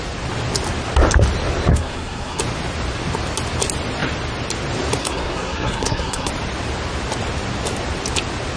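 Wet beeswax cappings being dumped from a plastic tote into a plastic bucket: a few dull thumps about a second and a half to one and a half seconds in, then faint scattered ticks.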